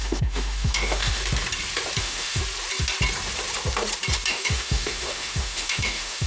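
Onions, green chillies and spices frying and sizzling in oil in a stainless steel pot, while a metal slotted spatula stirs them, scraping against the pot a few times a second.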